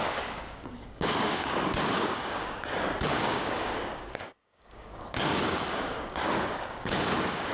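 Shotguns firing at high driven game birds: about six loud, irregularly spaced shots, each echoing away for about a second.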